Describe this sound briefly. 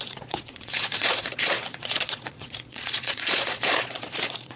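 Trading card packs (2023 Chronicles Draft Picks) being torn open one after another, their plastic wrappers ripping and crinkling in repeated irregular bursts.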